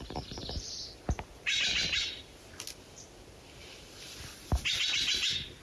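A bird calling in the woods: two short rapid trills about three seconds apart. Each comes just after a sharp knock, and the second knock is the loudest sound.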